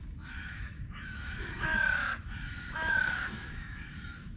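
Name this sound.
crow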